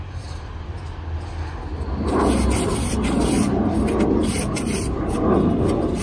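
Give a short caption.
Flat steel trowel scraping and rubbing over the cement rim of a planter box to smooth its top edge.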